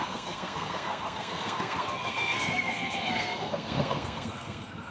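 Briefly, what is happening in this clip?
EMU electric local train running past at speed: a loud, steady rush of wheel and rail noise with high wavering squeals.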